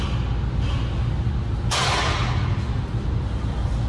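A weight plate loaded onto a barbell sleeve clanks once against the plates already on it, about two seconds in, with a short ring afterwards.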